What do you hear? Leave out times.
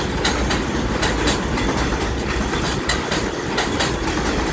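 R46 subway train pulling out of an elevated station.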